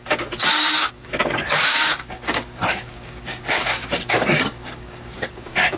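Cordless drill run in three short bursts within the first two seconds or so, then quieter scattered handling knocks and rubs.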